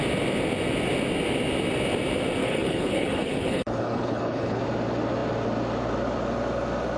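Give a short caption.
A vehicle driving at speed: steady rushing road and wind noise with the engine running underneath, its pitch slowly rising as it accelerates.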